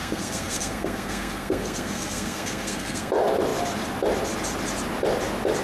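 Marker pen writing on a whiteboard: faint strokes with light taps as each letter is put down, several sharper taps in the second half.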